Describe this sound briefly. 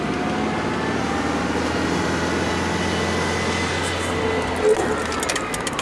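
Road and engine noise inside a moving car's cabin.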